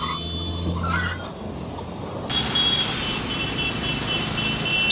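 Steady low drone of a city bus heard from inside the cabin, giving way about two seconds in to street traffic noise with a steady thin high whine over it.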